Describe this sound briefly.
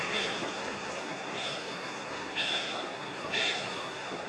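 A bird calling over and over.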